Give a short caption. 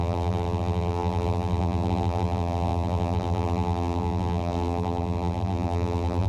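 Cessna 150's four-cylinder air-cooled Continental O-200 engine and propeller in flight, a loud, steady drone heard from inside the cockpit.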